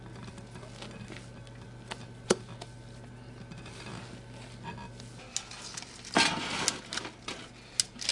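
Wire whisk folding meringue into thick matcha batter in a glass bowl: soft scraping and small clicks of the wires against the glass. About two-thirds in comes a brief, louder rustle, then a few sharp clicks.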